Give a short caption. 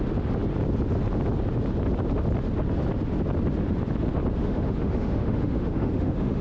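Steady wind buffeting the microphone over the rumble of a car driving along a city street, with no distinct events.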